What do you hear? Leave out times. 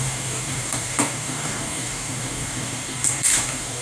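Scattered light clicks and taps of a screwdriver on the plastic housing of an Epson L5190 printer as two screws underneath are undone.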